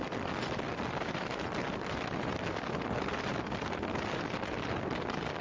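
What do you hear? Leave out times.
Wind rushing over the microphone of a camera mounted on a moving motorcycle, a dense steady rush of noise.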